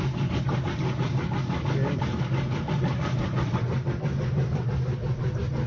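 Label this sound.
washing machine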